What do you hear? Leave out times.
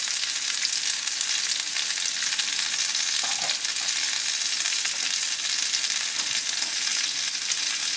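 Hot oil sizzling in a nonstick frying pan as a South Indian tempering of mustard seeds, cumin, chana dal, dried red and green chillies, ginger and garlic fries. It is a steady hiss with fine crackles throughout.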